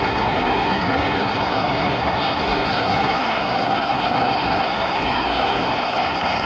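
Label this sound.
RC truck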